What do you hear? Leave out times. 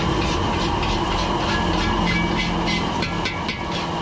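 Stir-frying in a wok over a gas burner.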